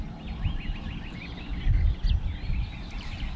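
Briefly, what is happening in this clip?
Small birds chirping and calling repeatedly over an uneven low rumble.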